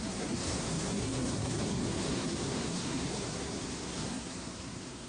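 Sea waves: a rushing surf that swells to a peak about one and a half seconds in and then slowly draws back.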